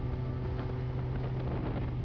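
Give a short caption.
Suzuki GSX-R1000 inline-four with an Akrapovic full exhaust, riding along with wind rushing over the microphone.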